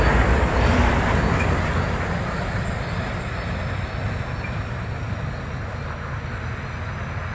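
Heavy tractor-trailer's diesel engine pulling a flatbed loaded with a concrete beam, a low rumble that fades steadily as the truck drives away.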